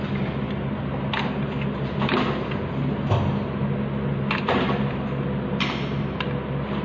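Room noise: a steady low hum with a handful of faint, scattered clicks and taps.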